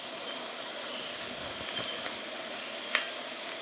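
Insects trilling steadily in the background as a constant high-pitched tone, with one faint click about three seconds in.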